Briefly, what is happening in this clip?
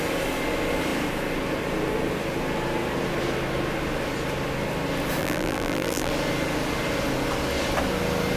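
Steady mechanical hum of a city street: a constant low drone with a faint steady tone over it, as from engines or ventilation machinery.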